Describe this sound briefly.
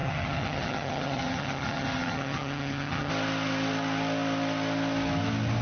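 Engine of a lifted tractor-tire mud truck revving hard and held at high revs over a thick rushing noise.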